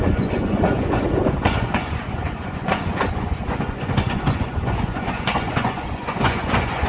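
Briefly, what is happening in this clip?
Pakistan Railways passenger coach rolling along the track, heard from aboard at an open window: a steady rumble of wheels on rail with repeated sharp clacks as the wheels cross the rail joints.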